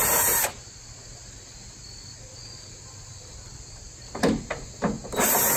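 Cordless drill with a socket running in two short bursts, about a third of half a second in and again near the end, backing out the bolts that hold a car's chrome grille garnish under the hood. A few sharp clicks come shortly before the second burst. Faint insect chirping sounds throughout.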